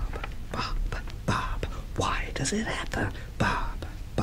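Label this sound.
whisper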